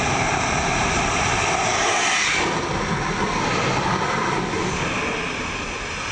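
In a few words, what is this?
jet engine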